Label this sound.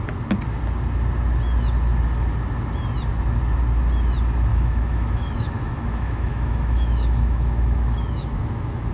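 bird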